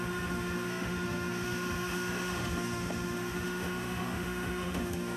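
Portable fire-pump engine running at a steady speed, with faint knocks of hose couplings near the end.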